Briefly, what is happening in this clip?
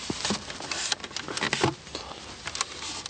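Hand scrubbing on a car's surfaces during detailing: repeated rough rubbing strokes with short pauses between them.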